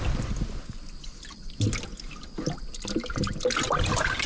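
Water splashing and sloshing in a metal tin box as a hand puts a freshly caught fish into it and the fish flaps in the water. The splashing is heaviest near the end, with a couple of short knocks in between.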